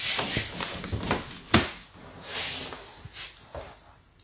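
Chalk scratching on a chalkboard in several short strokes as letters are written by hand, with a sharp tap about halfway through and a few lighter taps after.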